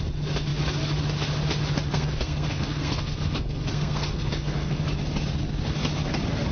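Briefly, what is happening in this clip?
Passenger train running at speed, heard from an open carriage window: a steady rush of wheel and track noise with a constant low hum and frequent irregular clattering clicks from the wheels on the rails.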